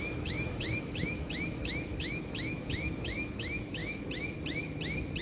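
Steady low rumble of crushing-plant machinery, overlaid by a high, evenly repeated chirp about four times a second.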